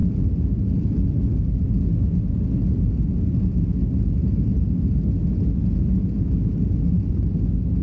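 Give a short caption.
Jet airliner's engines at takeoff power heard inside the cabin during the takeoff roll and liftoff: a loud, steady, deep rumble.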